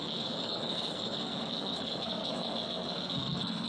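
A steady, high-pitched chirring over faint hiss: a background insect chorus.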